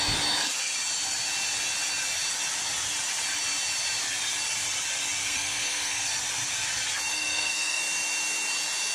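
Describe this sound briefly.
Vertical band saw running, its blade cutting through the sheet-metal grille shell: a steady hiss with a faint whine.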